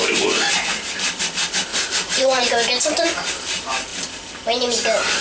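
Quick back-and-forth rubbing on a metal baseball bat's barrel, about four or five strokes a second, as the bat is scrubbed clean by hand. The scrubbing stops about two seconds in, and low voices are heard briefly twice.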